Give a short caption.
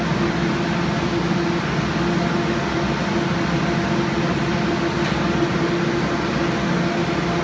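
Alternator test stand running steadily: its electric drive motor belt-spins a 50 amp GM one-wire alternator and the load bank cooling fan runs, making an even whirring hum with a constant tone.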